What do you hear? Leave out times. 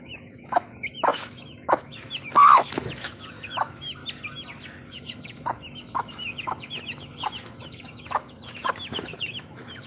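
A hen clucking and her young chicks peeping as they feed, many short calls overlapping without pause, with a couple of louder clucks standing out. A faint steady hum runs underneath.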